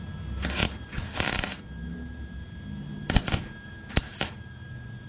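Wire-feed (MIG) welder laying tack welds on a car's sheet-steel firewall: five short spells of arc, each under a second, the second one the longest at about half a second.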